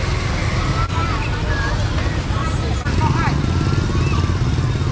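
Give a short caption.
Busy street-market ambience: people talking nearby over a steady low rumble of road traffic.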